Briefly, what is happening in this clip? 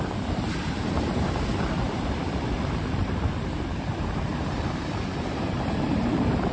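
North Sea surf breaking and washing in foam up a pebble beach, with gusting wind buffeting the microphone as a low rumble.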